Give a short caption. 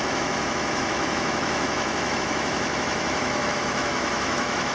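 Ford 8600 tractor's six-cylinder diesel engine running steadily at a low idle.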